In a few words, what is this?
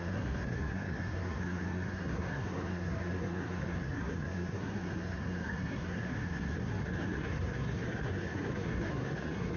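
helicopter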